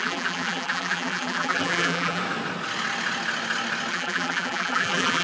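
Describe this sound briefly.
Toyota LandCruiser 76 Series 4.5-litre V8 turbo-diesel idling steadily through its factory exhaust, heard at the tailpipe.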